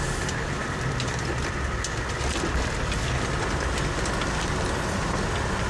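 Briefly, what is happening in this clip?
Car driving, heard from inside the cabin.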